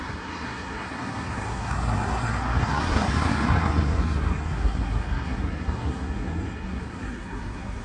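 A vehicle passing: a rushing sound swells up about one and a half seconds in, peaks a second or two later and fades away, over a steady low rumble.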